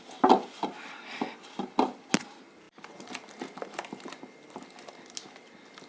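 A hand beating a stiff mixture of flour and creamed vegetable ghee in a steel bowl: irregular squelching slaps and knocks against the bowl, loudest in the first couple of seconds and lighter after that.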